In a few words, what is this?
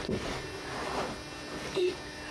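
movement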